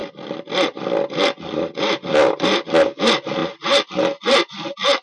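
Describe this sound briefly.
Fine-toothed hand saw cutting through hard, waterproof-glued multiplex plywood.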